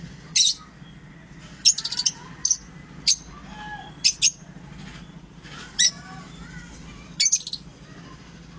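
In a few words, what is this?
lovebird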